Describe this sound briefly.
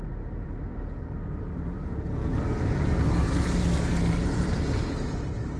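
Mercedes-Benz W124 on the move: steady engine hum with tyre and wind noise, the engine note shifting a little as it drives.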